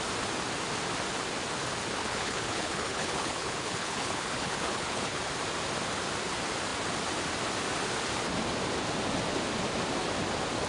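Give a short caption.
Loud, steady rushing of water, a continuous even roar with no distinct splashes or impacts.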